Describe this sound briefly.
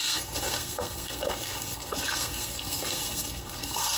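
Gloved hands rubbing dry seasoning into beef ribs in a stainless steel bowl: soft squishing and rustling.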